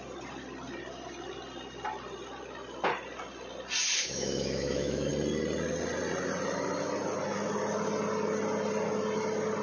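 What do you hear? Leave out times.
An engine runs steadily.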